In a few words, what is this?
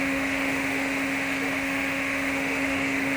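solar inverter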